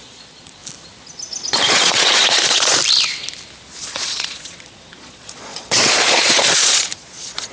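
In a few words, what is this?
plastic bag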